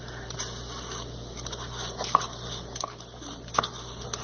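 Metal spoon stirring a wet mixture in a small plastic cup, with irregular light clicks and scrapes of the spoon against the cup and two sharper clicks about two and a half and four seconds in.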